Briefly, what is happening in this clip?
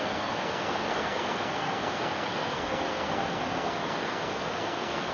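Heavy rain falling steadily on a corrugated metal roof overhead and on the yard, with runoff pouring off the roof edges.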